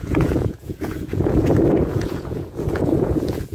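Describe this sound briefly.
Wind buffeting the microphone in uneven gusts, with footsteps on a gravel track.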